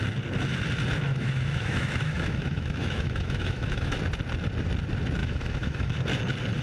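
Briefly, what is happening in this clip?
Freefall wind noise.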